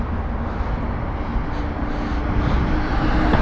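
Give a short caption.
Yamaha R6 inline-four sport bike being ridden, heard as wind rush over a steady engine drone; its clutch cable has snapped, so it is stuck in first gear.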